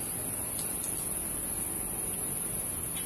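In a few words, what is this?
background noise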